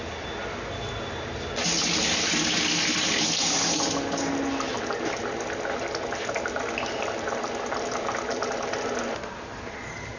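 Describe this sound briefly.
A ladle stirs thick curry gravy in a clay pot.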